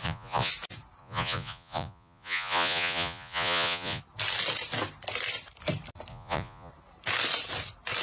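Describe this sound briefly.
Hands squeezing, pressing and folding clear jelly slime, making rapid runs of sticky pops, crackles and squelches.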